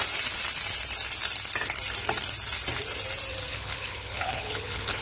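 Sliced onions frying in hot oil, a steady sizzle.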